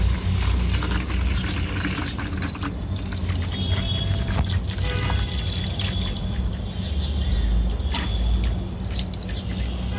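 Water from a garden hose pouring and splashing into a plastic bucket, with one sharp tap a little under halfway.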